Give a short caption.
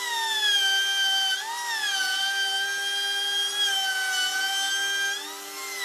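Handheld plunge router running and cutting a groove in a wooden board, its whine rising and falling in pitch several times as the bit's load changes.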